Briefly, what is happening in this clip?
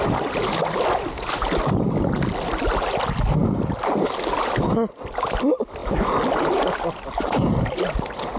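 Sea water sloshing and splashing around an action camera held at the surface by a swimmer, with wind buffeting the microphone.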